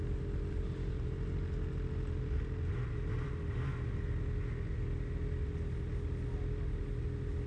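Snowmobile engine running steadily at low speed, heard from the rider's own sled, a continuous low drone.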